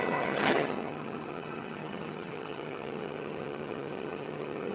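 DSG Type 21 lathe turning a grade 5 titanium bar: the cutting noise ends under a second in with one short, sharp noise, and the lathe then runs on with a steady mechanical drone and hum, the finishing cut done.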